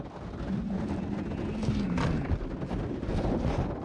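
Backpacking gear being handled and shifted around in a car's back seat: rustling with a few sharp knocks. A steady low tone is held for about a second and a half, then drops away.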